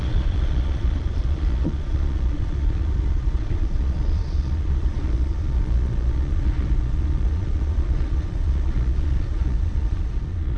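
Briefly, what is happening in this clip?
Steady low rumble in the cockpit of a Boeing 787-8 as it taxis.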